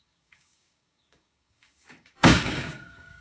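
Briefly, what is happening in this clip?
A 215 kg barbell loaded with black rubber bumper plates is lowered hard onto the lifting platform after a deadlift.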